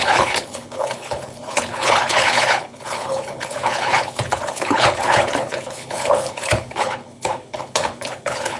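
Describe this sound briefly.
Wire coil whisk beating flour into a wet yeast batter in a plastic tub.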